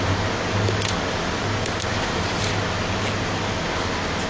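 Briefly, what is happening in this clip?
About half a dozen light, scattered clicks of a handheld oscilloscope's front-panel buttons being pressed, over a steady low hum.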